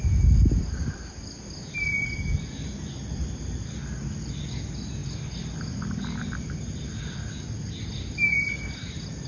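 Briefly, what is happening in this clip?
Steady high-pitched chorus of crickets and other insects.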